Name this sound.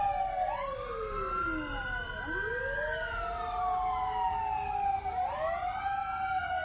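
siren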